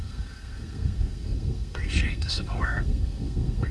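A man speaking quietly, close to a whisper, from about two seconds in, over a steady low rumble.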